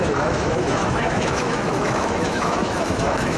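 Hoofbeats of a horse cantering on a grass arena, with indistinct voices in the background.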